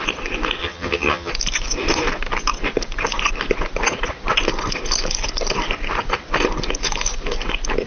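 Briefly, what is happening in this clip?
Close-miked eating: steady biting and chewing of spicy tteokbokki rice cakes and fish balls, a dense run of short, irregular mouth clicks and smacks.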